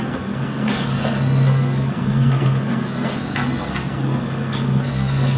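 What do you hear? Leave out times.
A boat's engine running with a steady low drone.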